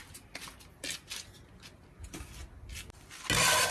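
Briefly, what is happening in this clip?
Handling noises around an aluminium cooking pot: light knocks and clicks.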